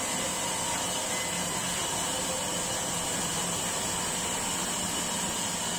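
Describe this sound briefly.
Large vertical sawmill band saw running steadily and cutting lengthwise through a log, with a steady high whine.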